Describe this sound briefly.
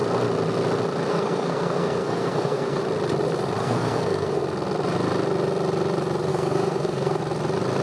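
Dirt bike engine running under way, its revs rising and falling as the rider works the throttle.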